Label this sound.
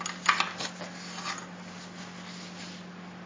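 kitchen utensils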